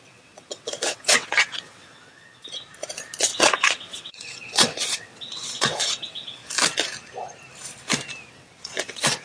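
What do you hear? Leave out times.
A knife cutting food in a steel camp pan, the blade knocking against the pan bottom a dozen or so times at uneven intervals, some strikes leaving a faint metallic ring.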